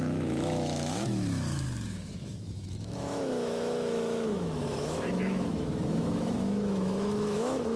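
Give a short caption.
Supercharged 425-cubic-inch engine of an off-road sand car revving hard under load. Its pitch climbs and falls again and again as the throttle is worked through the dunes.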